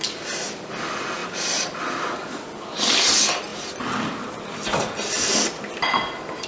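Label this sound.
eating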